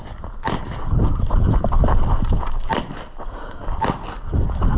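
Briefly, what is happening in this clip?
Competition pistol fired one shot at a time at uneven spacing, about eight sharp cracks, with longer gaps where the shooter moves between positions and a low rumble of movement between shots.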